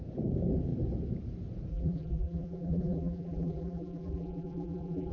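Thunderstorm: a low rolling rumble of thunder over rain, swelling loudest about half a second in and again around two and a half seconds in.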